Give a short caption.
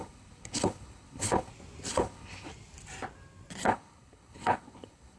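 Knife chopping vegetables on a cutting board.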